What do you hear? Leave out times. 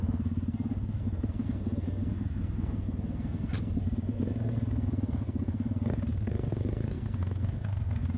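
Trail motorcycle engine running at low, steady throttle over a rough dirt track.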